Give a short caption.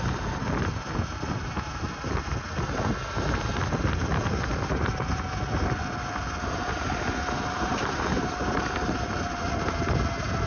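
Sur-Ron electric dirt bike under way.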